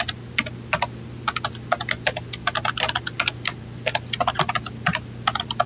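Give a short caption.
Typing on a computer keyboard.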